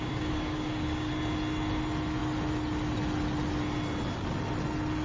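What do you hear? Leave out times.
Firefighting helicopter in flight, heard from inside its cabin: a loud, steady engine and rotor noise with a constant hum running under a wide rushing noise.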